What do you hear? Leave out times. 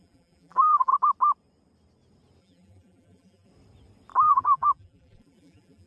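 Zebra dove (perkutut) calling.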